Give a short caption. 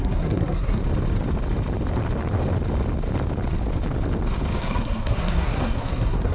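Strong, stormy wind buffeting the microphone: a loud, steady rumble.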